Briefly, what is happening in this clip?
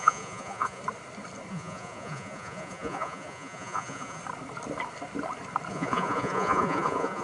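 Underwater sound of a scuba diver's regulator breathing.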